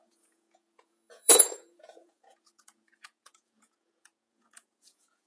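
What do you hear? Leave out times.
Tools being worked on a Suzuki TS185 motorcycle engine's side cover to take out its screws.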